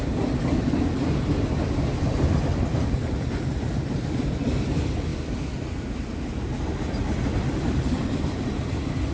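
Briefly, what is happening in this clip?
Freight cars of a mixed train of boxcars, tank cars and covered hoppers rolling past: a steady low rumble of steel wheels on rail.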